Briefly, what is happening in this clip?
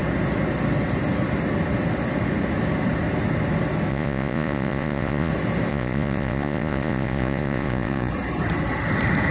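Steady engine and road noise heard inside a moving car's cabin.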